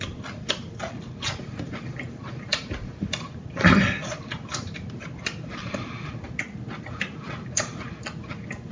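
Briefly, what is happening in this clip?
Person biting and chewing raw serrano peppers in quick succession: a steady run of faint wet crunches and mouth clicks, with a couple of louder bites.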